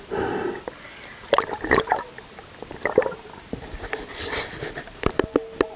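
Muffled underwater sounds heard through a camera housing: gurgling water with scattered knocks and clicks, then a quick run of sharp clicks about five seconds in before the sound cuts out.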